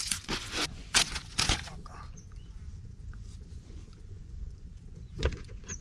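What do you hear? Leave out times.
Scattered clicks and light knocks of hands working fishing line and hooks on a wooden boat, over a low steady rumble.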